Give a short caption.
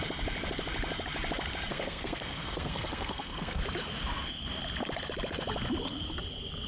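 Baitcasting reel being cranked with a fast, even ticking while a musky lure splashes and gurgles at the water surface as it is brought in beside the boat.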